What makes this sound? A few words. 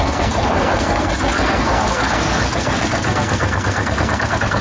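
steam locomotive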